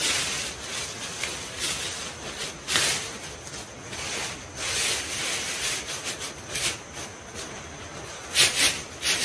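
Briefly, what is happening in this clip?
Leafy green branches rustling and swishing as they are handled and pushed into the stick walls of a shelter, in a series of separate rustles.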